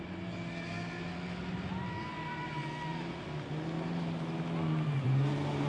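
Engines of several folkrace cars racing in a pack on a dirt track, revving up and down. The sound grows louder about four and a half seconds in as the cars come closer.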